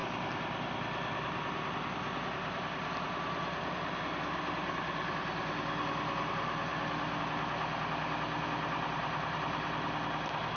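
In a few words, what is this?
tractor engine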